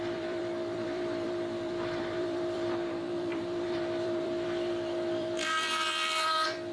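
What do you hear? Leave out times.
Jointer running with a steady hum.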